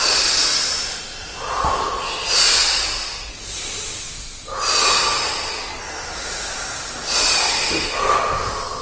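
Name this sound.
breathing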